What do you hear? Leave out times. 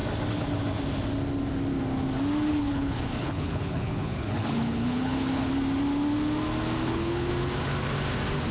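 Dirt-track stock car's engine heard from inside the cockpit at racing speed, running between about 4,800 and 5,900 rpm.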